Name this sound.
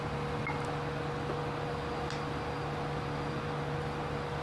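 rice paddle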